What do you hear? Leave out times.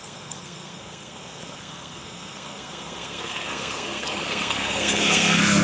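A motor vehicle passing on the road.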